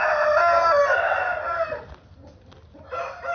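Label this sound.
rooster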